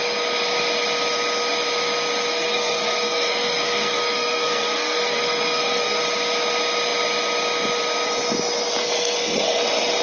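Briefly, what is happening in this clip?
Electric heat-gun charcoal lighter running steadily, its fan blowing hot air into lump charcoal, with a constant motor whine over the blower noise.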